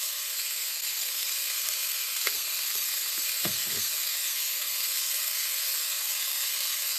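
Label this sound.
frying food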